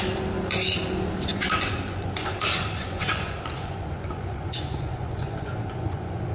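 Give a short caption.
Scattered light clicks and clinks of a clear plastic bike stand and a metal pedal being handled and set against a Brompton crank arm.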